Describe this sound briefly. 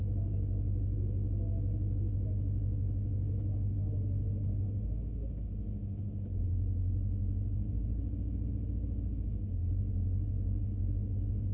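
A Chevrolet pickup drag truck's engine idling steadily, heard from inside the cab.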